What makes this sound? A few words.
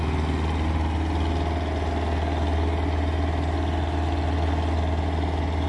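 tractor engine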